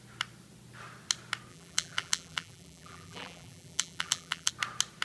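Small plastic side buttons of a Spy Gear Tri-Optics Video Watch clicking as they are pressed again and again to step the clock's minutes: scattered single clicks at first, then a quick run of about five clicks a second near the end.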